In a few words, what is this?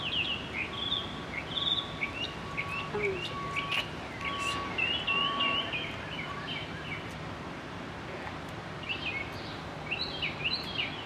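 bird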